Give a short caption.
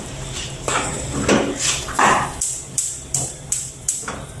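A spatula scrapes and knocks against a stainless steel pan of chicken pieces in sauce.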